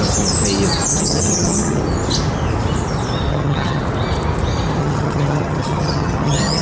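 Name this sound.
animal calls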